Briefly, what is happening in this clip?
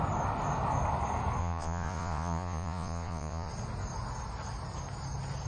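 Insects trilling steadily in the grass, a faint high pulsing tone.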